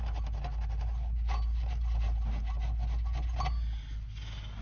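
Cloth rag wiping over the pins and solder joints of a circuit board: a run of quick scratchy rubbing strokes over a low rumble of the board being handled, easing off about four seconds in.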